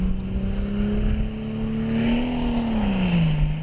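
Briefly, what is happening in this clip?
Super farm pulling tractor's diesel engine working hard under load down the pulling track.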